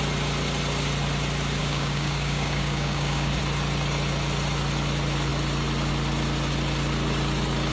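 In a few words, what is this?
sawmill engine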